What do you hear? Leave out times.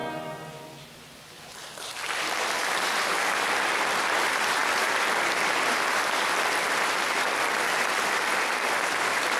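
Concert audience applauding after a brass fanfare.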